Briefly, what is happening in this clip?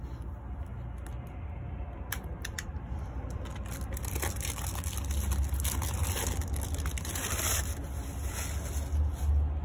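Plastic shrink-wrap on a CD jewel case being slit with a small knife and peeled off. There are scattered small clicks and scrapes.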